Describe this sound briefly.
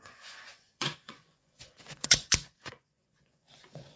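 Handling noise from a phone being turned round in the hand: faint rubs and ticks.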